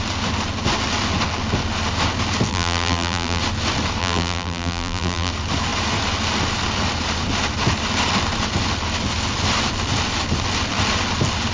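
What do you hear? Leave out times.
Heavy rain drumming on the windshield and roof of a moving vehicle, heard from inside the cab, a loud steady wash over the vehicle's low engine and road hum.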